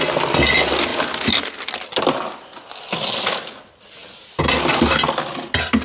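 Loose ice cubes clattering, clinking and cracking as they are pulled out by hand from a chest freezer full of ice, in two loud runs with a lull in the middle.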